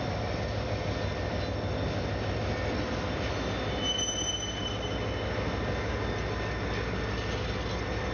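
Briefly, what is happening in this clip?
Diesel freight train running past with a steady low rumble and thin, steady squealing tones from the wheels.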